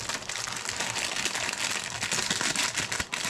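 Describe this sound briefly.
Crinkling and crackling of a plastic instant-noodle (pancit canton) packet being handled, torn open and emptied.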